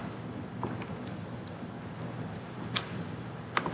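A few faint, sharp computer mouse clicks, scattered, with the loudest about three seconds in and a quick cluster near the end, over a low steady hum.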